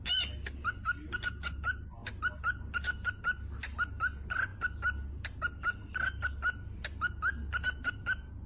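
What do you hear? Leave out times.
Cockatiel making a fast, even rhythm of short chirps and clicks, like beatboxing.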